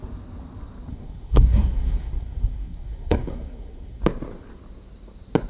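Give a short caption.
Japanese aerial firework shells going off: five sharp bangs.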